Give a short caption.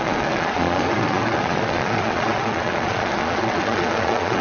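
A steady, dense rushing drone with held low notes, the sound-design bed of a product promo soundtrack.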